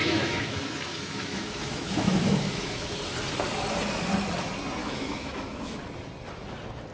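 Water rushing and running, slowly fading away.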